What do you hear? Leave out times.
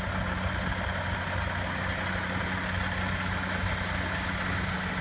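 Diesel engine of a heavy-haul tractor truck running at low speed as it pulls a heavily loaded multi-axle trailer, a steady low drone.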